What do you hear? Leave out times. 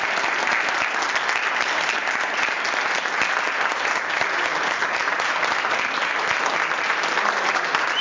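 Audience applauding steadily, many hands clapping at once at the close of a live performance.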